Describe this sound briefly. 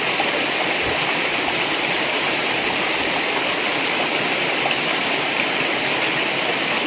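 Steady, even rush of water: a constant hiss that neither breaks nor changes.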